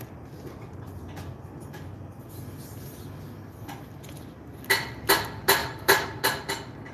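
A quick run of six sharp metallic clicks with a slight ring, starting about four and a half seconds in, from hand tools being worked while a jumper wire is made up.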